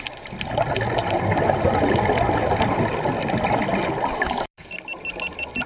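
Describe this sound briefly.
Scuba diver breathing underwater through a regulator: a short hiss on the inhale.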